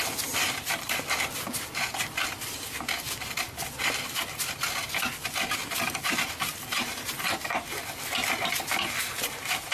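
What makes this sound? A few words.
brake adjuster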